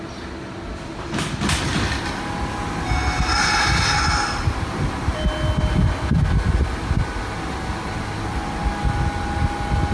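Kintetsu electric train standing at a station platform, with a short hiss of released air about three and a half seconds in.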